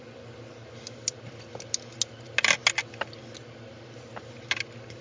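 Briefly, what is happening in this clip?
Light clicks and clatter of makeup tools and a plastic compact being handled, put down and picked up.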